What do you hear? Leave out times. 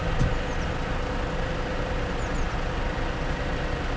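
Heavy articulated lorry's diesel engine running as it manoeuvres slowly with a loaded low-loader trailer.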